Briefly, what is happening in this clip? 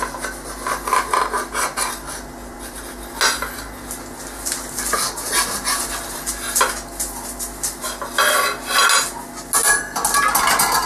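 Clinks, knocks and scrapes of a metal palette knife and a cake tin's base against a china plate and a wire cooling rack as a cake is worked off the tin base.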